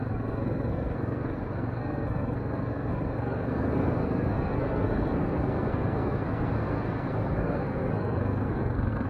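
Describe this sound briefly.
Yamaha Raptor 700R sport quad's single-cylinder engine running steadily under way on a dirt trail, heard close up from on board, with only small changes in throttle.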